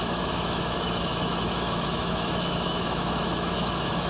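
An engine idling with a steady, continuous hum.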